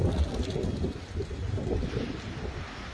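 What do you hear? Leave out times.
Strong wind buffeting the microphone of a handheld phone, a loud uneven rumble that rises and falls with the gusts.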